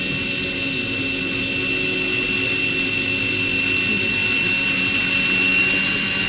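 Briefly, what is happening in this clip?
Scale RC Airwolf model helicopter in flight: a steady high-pitched whine with rotor sound.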